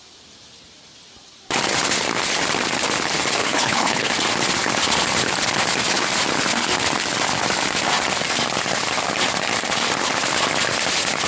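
Hail mixed with heavy rain pelting the ground, a dense patter of countless small hits that starts abruptly about one and a half seconds in, after a faint hiss.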